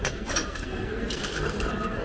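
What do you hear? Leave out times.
Busy restaurant dining room: a murmur of voices over a steady low room hum, with a few sharp clinks of cutlery on plates.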